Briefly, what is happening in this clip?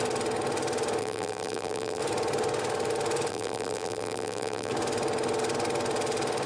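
Cine film projector running steadily: a constant mechanical whirr with a fast, even clatter from the film mechanism.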